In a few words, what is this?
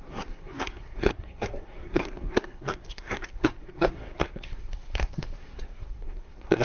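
ice chewing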